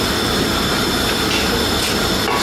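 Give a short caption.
Risotto rice simmering in white wine with a gentle sizzle as a wooden spoon stirs it in an enamelled pot.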